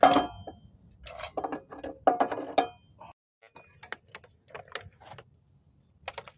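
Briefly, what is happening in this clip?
Metal clinks, clicks and knocks of a wrench and loose engine parts being handled on a partly dismantled Yanmar TF160 diesel, coming in scattered bursts with short pauses between them.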